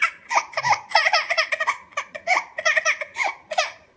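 Toddler laughing in a rapid run of short, high-pitched bursts that stops near the end.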